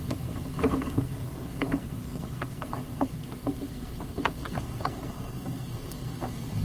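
Irregular light clicks and taps, a few each second, the sharpest about two-thirds of the way in, from a hand handling a plastic tub and a baby red-eared slider turtle, over a faint steady hum.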